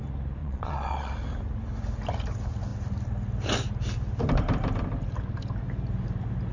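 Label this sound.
water splashing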